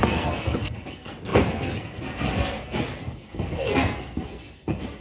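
A wrestling ring's mat and boards thudding and rattling under heavy running steps and body impacts, with several loud slams about a second apart.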